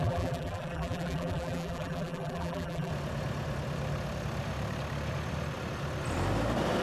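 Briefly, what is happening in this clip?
Diesel engine of a JCB 3DX backhoe loader running under working load, its note rising and falling as the front loader bucket works loose soil.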